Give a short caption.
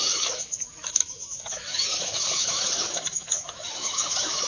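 Small electric motors and gearboxes of toy RC rock crawler trucks whining in stop-start runs, the pitch rising and falling with the throttle as they are driven over grass.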